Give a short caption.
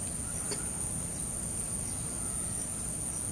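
Steady high-pitched chorus of insects, with a low rumble underneath.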